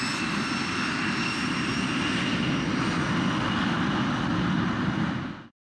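Jet airliner engines running, a steady rush of noise under a high whine that slowly rises in pitch. It fades in at the start and fades out near the end.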